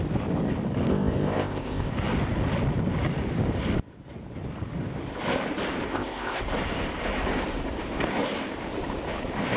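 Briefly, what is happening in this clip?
Wind buffeting the microphone of a camera carried by a downhill skier, mixed with skis scraping over hard-packed snow.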